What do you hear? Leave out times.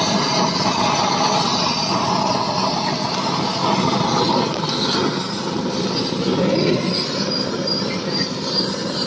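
Gas blowtorch burning with a steady roar as its flame is played over a whole turmeric-coated chicken to singe the skin.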